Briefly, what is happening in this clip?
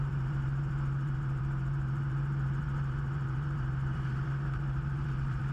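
Helicopter engine and rotor heard from on board in steady cruise flight: a constant drone with a strong low hum that does not change.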